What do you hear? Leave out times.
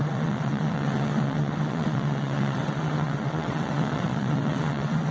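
Inside an MBTA Red Line 1900-series subway car under way: steady running rumble of the wheels on the rails and the car's motors.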